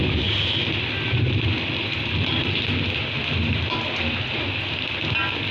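Tempeh slices sizzling as they fry in hot oil in a wok, with a few light clicks of a metal spatula against the pan as they are turned.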